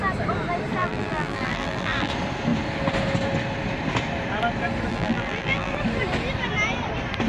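Steady running noise of a passenger train rolling along the tracks, heard from inside the coach at an open barred window, with people's voices in the carriage over it.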